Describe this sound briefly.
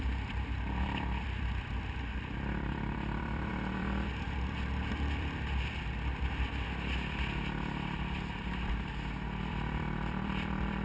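Off-road motorcycle engine running while riding a gravel road, heard close from a camera on the bike.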